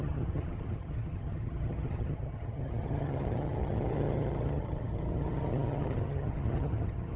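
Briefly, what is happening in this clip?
Honda Forza 750's parallel-twin engine running at a steady cruise at about 45 mph, under a heavy low rush of wind on the riding camera's microphone.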